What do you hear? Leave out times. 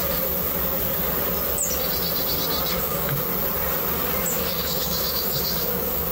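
Swarm of honeybees buzzing around an opened Layens hive, a steady hum. A few short sharp knocks come through.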